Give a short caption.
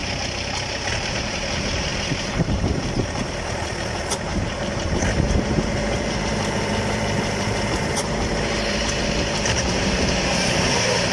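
Diesel engine of a farm machine running steadily.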